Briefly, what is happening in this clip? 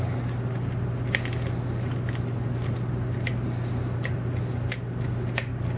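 Metal lock pick clicking and scraping against the pins inside a brass Scandinavian-style oval lock cylinder, in short, irregular, faint clicks while the picker hunts for the binding pin under tension. A steady low hum runs underneath.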